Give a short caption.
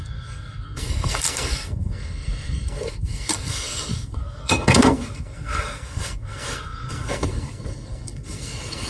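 Hand tools clicking and knocking against metal in a van's engine bay while the bolts of the auxiliary water pump housing are tightened, over a steady low hum.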